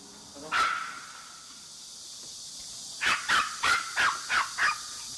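Small Maltese dog barking: a single high yap about half a second in, then a quick run of six high yaps about halfway through.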